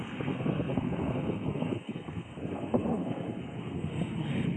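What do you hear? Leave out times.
Wind buffeting the phone's microphone on an open beach: a loud, steady rumbling noise.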